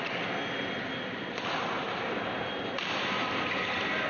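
Badminton rally: sharp smacks of rackets striking the shuttlecock, about a second and a half apart, three in all, with short shoe squeaks on the wooden court. Under them runs the steady background hubbub of the hall.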